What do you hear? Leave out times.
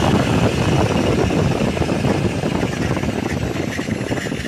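Aluminium-cutting mitre saw's motor running in spells.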